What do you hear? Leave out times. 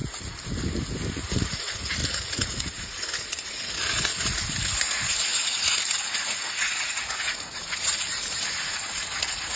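Water jet from a garden hose spray gun hissing steadily as it hits a muddy mountain bike's cassette, chain and chainring.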